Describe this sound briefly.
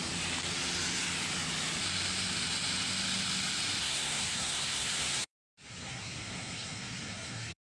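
Rows of small fountain jets splashing onto paving: a steady rush of falling water over a low traffic hum. It comes in a few short stretches that cut off suddenly.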